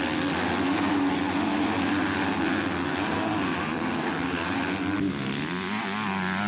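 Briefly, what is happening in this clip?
Several MX2-class motocross motorcycles racing, their engines revving up and dropping back again and again, overlapping each other, with brief lulls between throttle bursts.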